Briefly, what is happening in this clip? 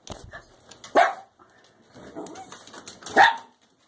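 Miniature schnauzer barking while trying to pull a stuck toy loose.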